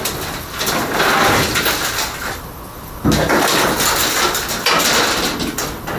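Classic Mini body shell turning on a rotisserie, the frame and shell creaking as it rotates, with a heavy clunk about three seconds in and a sharp knock about five seconds in.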